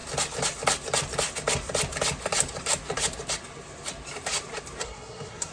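Potato being slid back and forth over a stainless steel box grater, cutting thin slices: a quick run of rasping strokes, about four a second, that thins out and stops about two-thirds of the way in. A low steady hum stays underneath.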